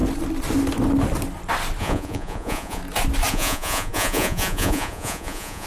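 Scissors cutting through corrugated cardboard: a quick, uneven run of crunching, scraping snips as the blades work along the box wall.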